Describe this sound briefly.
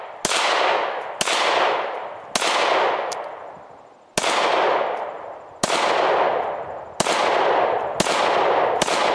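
First-generation Smith & Wesson M&P 9 mm Luger pistol firing a string of about seventeen shots, each echoing off as it fades.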